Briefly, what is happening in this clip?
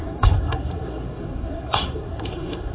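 Plastic Technic-style building pieces clicking and snapping together as beams are pressed onto pins.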